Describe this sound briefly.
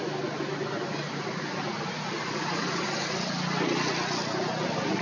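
Steady outdoor background noise with a low, even hum under it, like distant road traffic or an idling engine.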